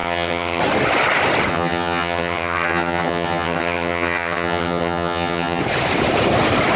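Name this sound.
waves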